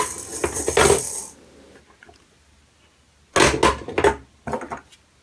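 Hollow plastic capsule balls clattering down through a Fisher-Price gumball play machine toy: a loud clatter and rattle right at the start lasting about a second and a half, then another run of sharp plastic clacks about three and a half seconds in.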